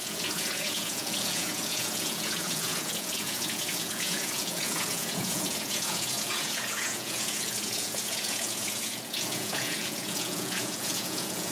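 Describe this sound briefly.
Tap water running hard into a stainless-steel sink, splashing over a hand rinsing a sea cucumber under the stream.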